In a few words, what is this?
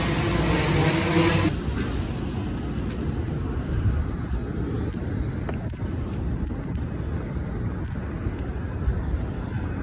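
traffic noise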